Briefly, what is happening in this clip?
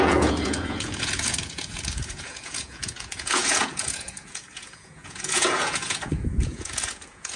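A clear plastic bag rustling and crinkling as it is handled and unfolded, with scattered clicks and knocks.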